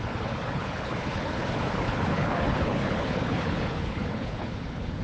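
Steady rush of sea surf mixed with wind on the microphone, swelling slightly around the middle.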